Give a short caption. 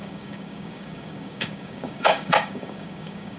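Kissy noises made with the lips to call the puppies.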